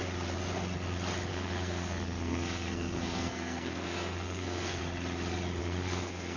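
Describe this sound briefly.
Speedboat motor running steadily at speed, a steady drone with wind buffeting and spray from the hull cutting through the waves.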